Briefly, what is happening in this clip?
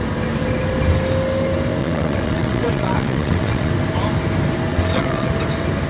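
Bus diesel engine running under way, heard from inside the passenger saloon. Its pitch rises and falls slowly as the bus pulls and changes speed, over steady road noise and scattered interior rattles and clicks.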